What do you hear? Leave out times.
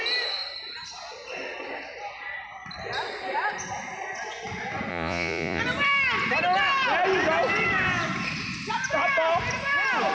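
A basketball game in play in a gymnasium: the ball bouncing on the hardwood court, shoes squeaking in quick high chirps, and players and spectators calling out, all echoing in the large hall.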